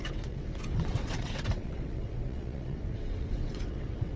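Rustling and crackling of plastic and trash bags as a gloved hand rummages through a dumpster, over a steady low rumble.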